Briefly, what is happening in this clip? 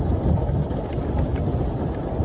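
Large hail and heavy rain pelting a car's roof and body, heard from inside the cabin: a dense, steady clatter with scattered sharper hits.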